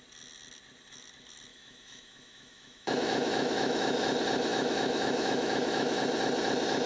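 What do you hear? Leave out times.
Small electric motor and gearing of an RC truck during a winch recovery, running with a steady, even whir.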